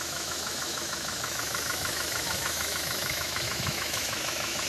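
An engine idling, with a fast, regular ticking over a steady running noise.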